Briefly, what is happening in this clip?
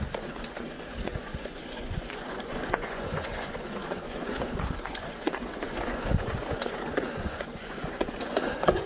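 Mountain bike ridden over rocky, gravelly trail: the tyres crunch on loose stones and the bike rattles, with frequent sharp knocks.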